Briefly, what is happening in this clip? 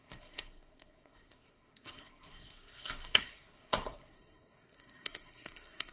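Hands repotting a begonia: rustling and crunching of potting mix and the handling of a pot, with a few sharp knocks.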